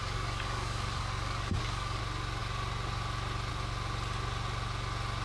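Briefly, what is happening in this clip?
Gas-engine pressure washer running while its 4,000 PSI zero-tip jet hisses against a wet deer hide.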